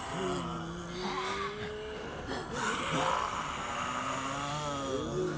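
Eerie suspense soundscape: drawn-out moaning tones that hold, then glide and waver in pitch, over a rough steady rumble.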